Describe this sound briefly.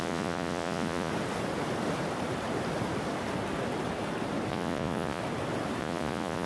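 Silty glacial meltwater river rushing fast over a gravel bed, a steady, even rush of water.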